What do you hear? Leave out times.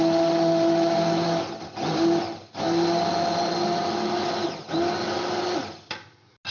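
Handheld immersion blender puréeing cooked lentil soup in a pot: a steady motor hum, switched off and on again several times with short pauses.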